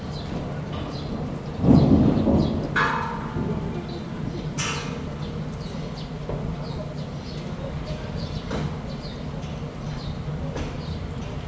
Cloudy summer day in Buftea, inside Mediapro film studios.
Buftea, Romania, 18 July, ~18:00